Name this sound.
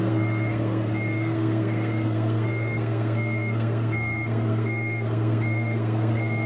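excavator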